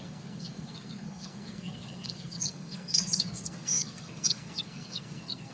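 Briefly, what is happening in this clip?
Baby chicks peeping.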